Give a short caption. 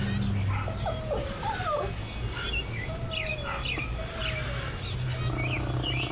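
Miniature Australian shepherd puppies whimpering and yipping: many short, high calls that bend in pitch, with a few longer falling whines.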